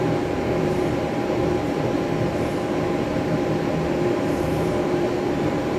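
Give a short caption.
A steady mechanical hum with a few constant tones running through it, unchanging in level.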